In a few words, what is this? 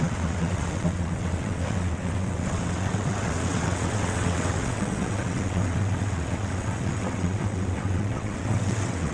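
wind and water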